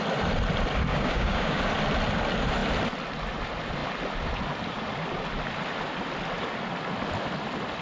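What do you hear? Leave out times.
The Rio Costilla, a small mountain trout stream, rushing steadily over a riffle, with wind gusting on the microphone as a low rumble.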